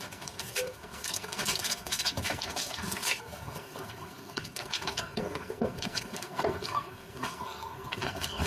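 Irregular light clicks and taps, like things being handled and set down, with a couple of louder knocks about five and a half and six and a half seconds in. A low hum stops right at the start.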